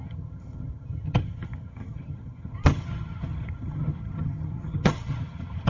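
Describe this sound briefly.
Aerial firework shells bursting overhead.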